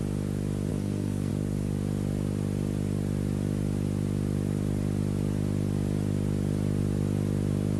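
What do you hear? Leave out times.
Steady low electrical hum with a stack of even overtones and light hiss, unchanging in pitch and slowly growing a little louder.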